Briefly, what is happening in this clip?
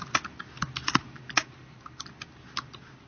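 Typing on a computer keyboard in quick bursts of key clicks.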